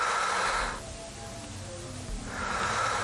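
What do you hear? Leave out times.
Slow, heavy breathing from a person.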